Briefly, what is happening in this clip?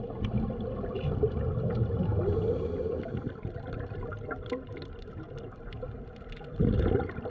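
Water gurgling and sloshing with a steady low rumble, muffled, with a few brief louder surges.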